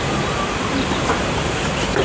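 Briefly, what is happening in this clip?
A rake knocking and clattering against a wheelbarrow as it is set into the tub.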